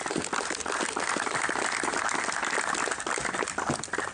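Audience applause: steady, dense clapping that dies away at the very end.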